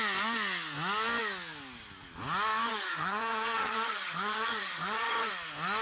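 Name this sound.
chainsaw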